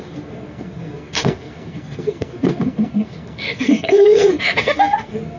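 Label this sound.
popsicle mold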